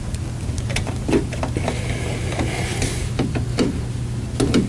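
Quarter-inch nut driver backing out the hex-head screws of a refrigerator water inlet valve bracket from the sheet-metal cabinet: faint scattered clicks and taps of metal on metal, with a soft scrape for about a second near the middle.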